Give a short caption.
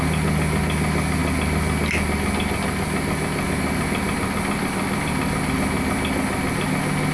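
A machine tool's electric motor runs with a steady hum.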